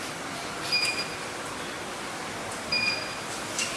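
Steady hiss of room background noise with no voice. A brief high chirp comes about a second in and again about three seconds in.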